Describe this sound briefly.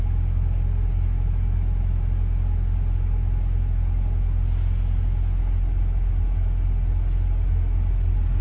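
Steady low rumble of a double-decker bus in motion, heard from inside on the upper deck: engine and road noise, with the engine note shifting slightly a couple of times.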